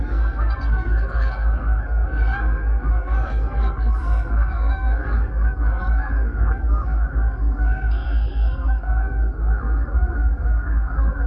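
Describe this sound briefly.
A large flock of Canada geese honking continuously, many calls overlapping, as the spooked birds take flight.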